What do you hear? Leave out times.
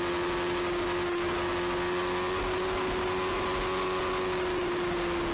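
Small-displacement racing motorcycle engine held at high revs on a fast straight, with wind rushing over the onboard camera.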